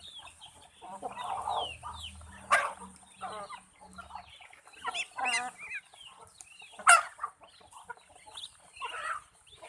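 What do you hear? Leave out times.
A flock of chickens clucking and calling while they peck at feed, many short overlapping calls.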